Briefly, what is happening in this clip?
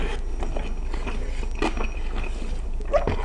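Close-miked chewing and lip-smacking of a person eating spiced rice and chicken by hand, full of wet mouth clicks.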